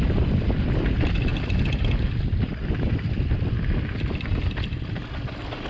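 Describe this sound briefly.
Mountain bike riding down a rough enduro trail: steady wind buffeting on the camera microphone over a constant low rumble, with irregular clatter throughout.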